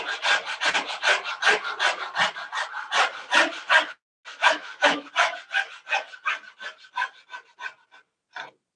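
Coping saw cutting through crown moulding along a traced profile line, the first of four cuts for a coped joint. Quick, even back-and-forth strokes, about four or five a second, with a brief pause about halfway and lighter strokes near the end.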